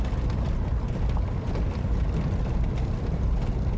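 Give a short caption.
Vehicle engine running steadily while the tyres roll over a wet dirt and gravel road, heard from inside the cab, with a light patter of small ticks from the road surface.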